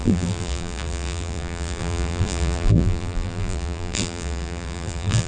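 Rigid plastic card holders (top loaders) set down and stacked on a table: a few separate knocks and clicks, the loudest a dull thump about two and a half seconds in, followed by two sharper clicks.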